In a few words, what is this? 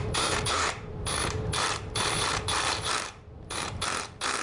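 rotary hammer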